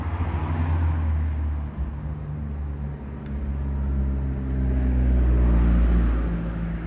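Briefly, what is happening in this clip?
Motor vehicles passing close by on a town street.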